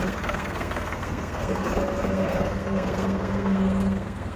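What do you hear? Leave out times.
Tractor diesel engine running steadily.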